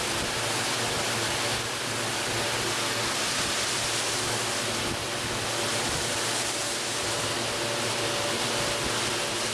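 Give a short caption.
Christ Varius rollover car wash running its brush wash: rotating brushes and water spray make a loud, steady hiss over a steady machine hum.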